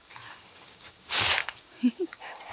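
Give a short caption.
Two cats licking lickable squeeze-tube cat treats: faint wet licking and smacking clicks.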